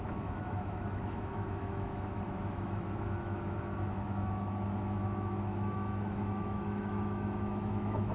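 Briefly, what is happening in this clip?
JR 201 series electric commuter train running at steady speed between stations, heard from inside the car: a steady rumble of wheels on rail, with a constant low hum and a higher held whine from the running gear.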